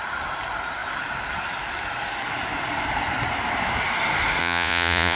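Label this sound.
road traffic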